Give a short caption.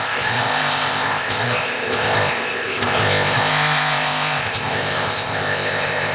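Husqvarna chainsaw ripping lengthwise along a pine log.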